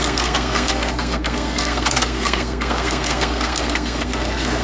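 Ford six-disc in-dash CD changer mechanism whirring with a few sharp clicks as its motor shifts the disc stack from slot to slot on power-up, checking which slots hold discs.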